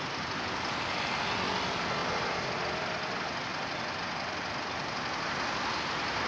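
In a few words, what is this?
traffic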